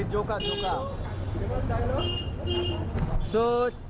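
People talking on a busy city street over traffic noise. A vehicle horn toots briefly about half a second in, and there are two more short beeps in the middle.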